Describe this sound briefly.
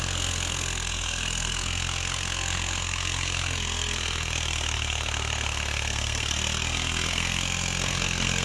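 A TAFE tractor's diesel engine running steadily under load as it drives a rear-mounted rotary tiller through the soil, with a constant higher hiss on top. The engine note dips slightly a couple of times.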